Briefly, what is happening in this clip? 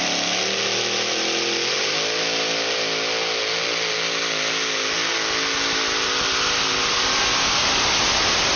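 Multi-engine supercharged modified pulling tractor running flat out under load.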